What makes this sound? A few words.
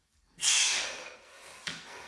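breathing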